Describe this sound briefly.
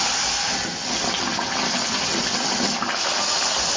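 Hot oil sizzling and bubbling steadily in a kadai as a flat mung dal kachori deep-fries.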